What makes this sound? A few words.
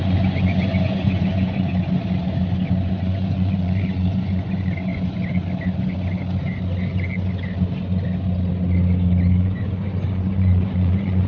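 combine harvester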